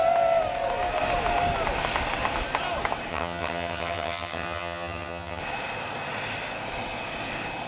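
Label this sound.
jet engine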